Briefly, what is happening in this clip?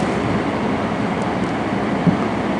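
Steady rushing of an electric fan running close by.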